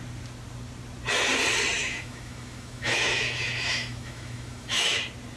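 A man breathing hard through the strain of flexing into and holding a bodybuilding pose: four loud breaths, the first two long and the last two short and sharp.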